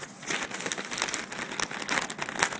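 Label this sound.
newspaper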